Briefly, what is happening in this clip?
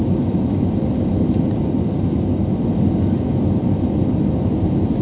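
Steady low jet-engine and airflow noise heard inside an airliner cabin, with a faint steady hum.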